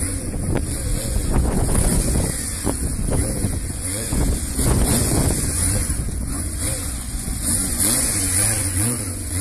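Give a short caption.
Sport motorcycle engine revving hard and being blipped up and down while the bike is ridden on one wheel.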